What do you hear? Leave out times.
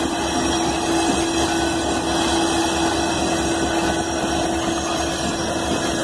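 Two freight trains passing at once: tank cars rolling by on the lower track and Norfolk Southern diesel locomotives running over the bridge above, a steady rumble of wheels and engines with a steady hum through it.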